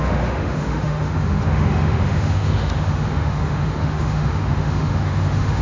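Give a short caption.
Steady low hum and rumble of outdoor background noise.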